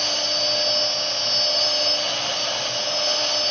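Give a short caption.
CNC router spindle cutting a car-shaped profile into a fibreboard sheet: a steady high-pitched whine over the noise of the bit in the board.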